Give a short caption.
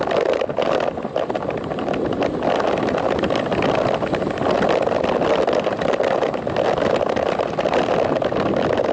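Steady rush of wind and road noise on a bicycle-mounted camera's microphone while riding a road bike at about 25–30 km/h.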